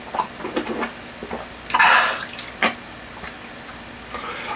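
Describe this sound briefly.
A man sipping water from a mug with small swallowing clicks.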